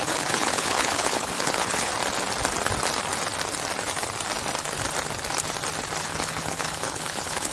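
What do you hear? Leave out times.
Steady rain falling on open water: a dense, even patter of drops hitting the surface.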